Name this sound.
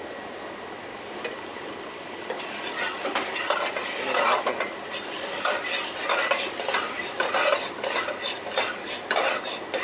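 stirring pot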